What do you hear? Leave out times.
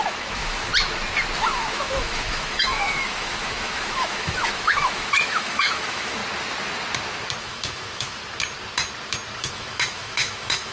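Running stream water throughout.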